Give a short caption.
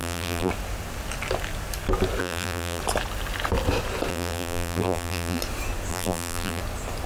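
Close-up eating sounds: crunching and chewing of Pepero almond chocolate sticks and Oreo cookies, with many sharp bite snaps.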